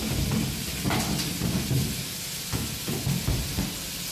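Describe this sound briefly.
A steady hiss with light knocks and clicks scattered through it.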